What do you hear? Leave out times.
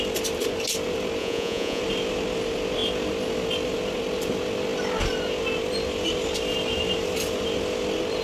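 Scattered light clicks and taps from a utility knife, a steel ruler and foam-board pieces being handled and set down, over a steady hum.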